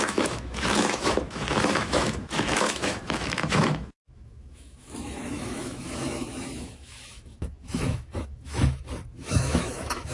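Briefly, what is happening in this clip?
Hands pressing and kneading fluffy slime, giving irregular crackling, squelching bursts.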